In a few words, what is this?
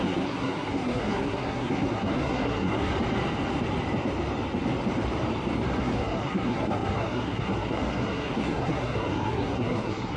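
freight train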